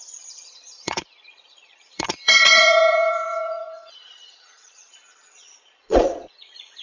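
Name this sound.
birds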